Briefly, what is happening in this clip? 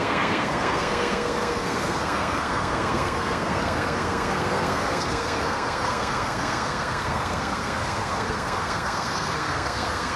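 Jet noise of an Airbus A380's four engines as it lands on a wet runway: a steady rushing noise.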